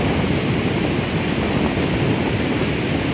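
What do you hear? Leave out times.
Steady, loud rush of fast whitewater river rapids.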